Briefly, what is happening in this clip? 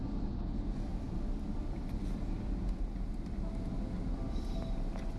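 Cabin noise of a Boeing 777-300ER taxiing after landing: its GE90 engines at idle and the airframe rolling over the taxiway make a steady low rumble, with a faint engine tone coming and going.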